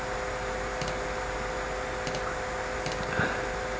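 A few faint computer mouse clicks, spaced about a second apart, over a low steady hum.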